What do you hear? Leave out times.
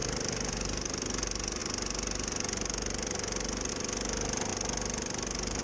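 Husqvarna ST227P two-stage snow blower running steadily under load, its single-cylinder engine working as the auger and impeller take in and throw snow, over a constant high hiss.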